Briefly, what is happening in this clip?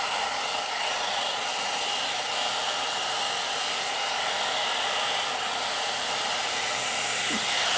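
Amika blow dryer brush (hot-air round brush) running: a steady rush of air with a thin, high, steady whine.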